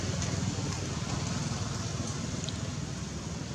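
Steady outdoor background noise with a strong low rumble and an even hiss above it.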